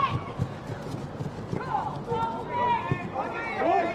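Shouted calls from several voices across a rugby pitch, loudest right at the start and again near the end, with a string of faint light thuds in the gap between the shouts.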